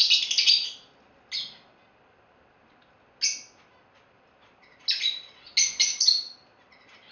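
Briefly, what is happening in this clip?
Black-masked lovebirds (yellow-collared lovebirds) calling in loud, harsh, shrill bursts of chattering while a pair mates.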